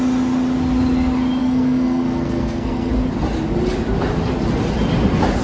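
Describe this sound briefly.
Pullman Standard R46 subway train starting away from the platform.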